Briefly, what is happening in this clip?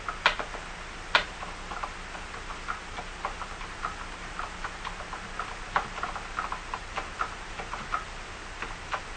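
Typing on a mechanical keyboard with lubed silent red switches fitted with light springs (20 g actuation, 25 g bottom-out).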